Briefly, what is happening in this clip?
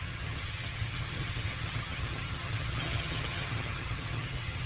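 Motorcycle engine running at a steady cruising pitch with wind noise.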